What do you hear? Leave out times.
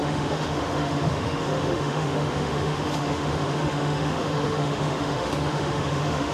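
Diesel railcar's engine idling steadily, a low even hum with a steady pitch.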